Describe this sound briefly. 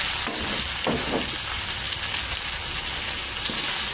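Chunks of meat sizzling steadily in a little oil in a nonstick frying pan, the braising liquid cooked off so the meat is now frying to brown. A spatula stirs the pieces and knocks against the pan a few times.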